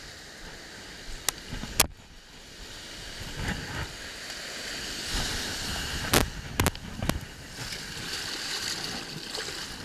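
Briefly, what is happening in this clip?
Ocean surf breaking and washing up a sand beach, with wind on the microphone.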